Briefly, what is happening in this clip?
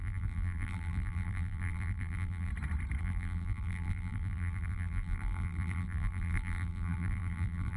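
Mountain bike rolling along a dirt trail: a steady rumble of tyres on dirt and frame vibration, with wind over the microphone.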